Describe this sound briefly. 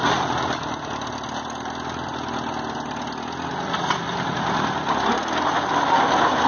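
An engine running steadily at idle.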